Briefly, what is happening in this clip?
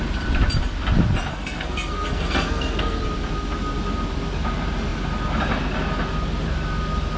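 Excavator's diesel engine running under load with a steady hydraulic whine as it pushes against a massive cottonwood tree.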